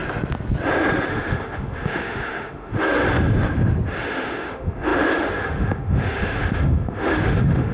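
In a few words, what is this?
breathing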